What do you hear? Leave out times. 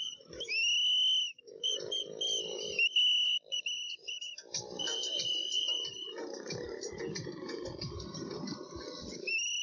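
A whistle blown in a dozen or so short, high blasts at irregular intervals, over loud heavy breathing and voices of running men.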